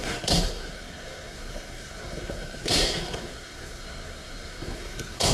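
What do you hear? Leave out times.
Four sharp knocks, unevenly spaced, each ringing on briefly in a small room.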